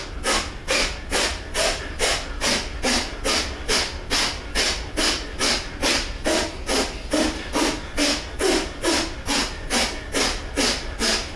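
Rapid, forceful breaths through the nose in a yogic pranayama exercise: a steady train of sharp hissing breaths, about three a second.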